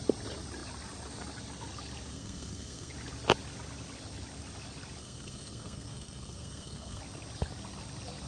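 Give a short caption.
Creek water trickling over rocks, under a steady, rapidly pulsing high trill of summer insects. A few sharp clicks or knocks stand out.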